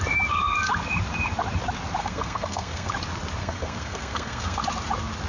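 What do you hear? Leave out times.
Guinea pigs nibbling grass and shuffling over dry leaves.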